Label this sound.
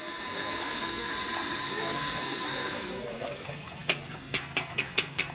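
extruder machine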